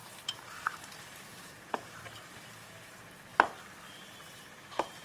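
A hand mixing and kneading soaked sago pearls with peanut powder and potato in a stainless steel bowl: a soft, gritty rustle of the grains, broken by about five sharp clicks against the steel bowl, the loudest about halfway through.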